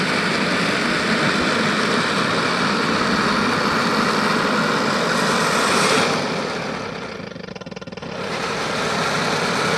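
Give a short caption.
3D-printed radio-controlled model tank running over grass: a steady whir from its drive motors, gearing and tracks.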